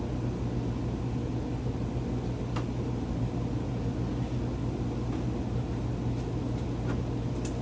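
Steady low hum of a running fan or motor, with a faint click about three seconds in.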